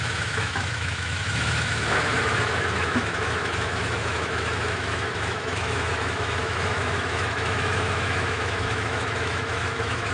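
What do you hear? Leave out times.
Homemade tractor's engine running steadily at idle.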